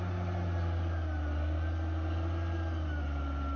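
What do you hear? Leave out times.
Crawler bulldozer's diesel engine running under load, its pitch rising and falling slightly as the load changes.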